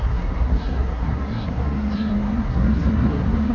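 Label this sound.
traffic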